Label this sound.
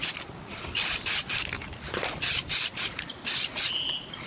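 spray paint can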